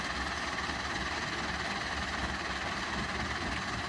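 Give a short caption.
Jonsson 1208 tracked mobile jaw crusher running together with a screening plant: a loud, steady machinery din of diesel engines and rock being crushed and conveyed.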